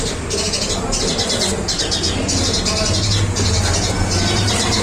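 High-pitched chirping repeated in bursts of about half a second, roughly one and a half bursts a second, over a faint low steady hum.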